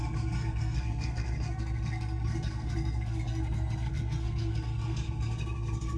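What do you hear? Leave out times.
The twin inboard engines of a Meridian 341 motor yacht idling steadily at the dock while they are flushed with fresh water after a run.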